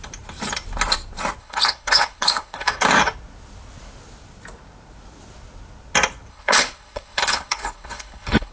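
A series of sharp clicks and metal clinks as a tool is handled against an aluminium holder cylinder on a workbench machine: about eight quick ones in the first three seconds, then a few more near the end, the loudest about two-thirds of the way through.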